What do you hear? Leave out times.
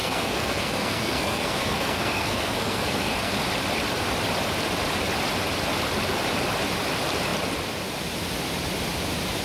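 Waterfall rushing steadily, a dense roar of falling water.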